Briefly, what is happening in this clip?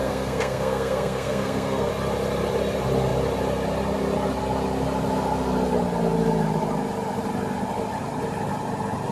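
Outboard motor on a small aluminium boat running past at speed.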